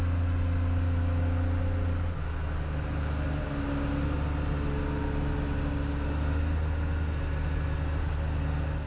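Wheel loader's diesel engine running steadily, heard from inside the cab while driving; the engine note drops a little about two and a half seconds in and fades out near the end.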